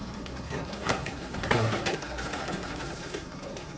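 Old black sewing machine stitching cloth, its mechanism clattering in rapid ticks, loudest about one and a half seconds in.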